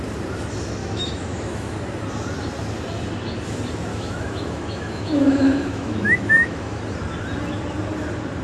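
Outdoor background with scattered bird chirps. The loudest are two short rising chirps in quick succession a little after five and a half seconds in, just after a brief lower sound.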